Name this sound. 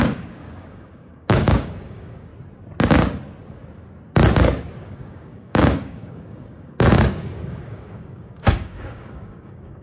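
fireworks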